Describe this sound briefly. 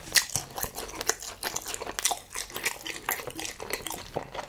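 Close-miked crunchy biting and chewing of a fried, breaded hot dog on a stick, with rapid crisp crackles from the fried coating.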